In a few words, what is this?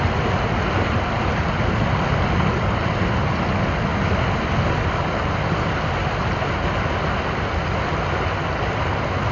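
stream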